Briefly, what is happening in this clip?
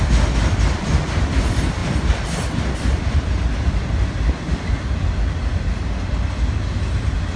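Freight train of autorack cars rolling past at close range: a steady, loud rumble of steel wheels on the rails, with continual rapid clicking from the wheels.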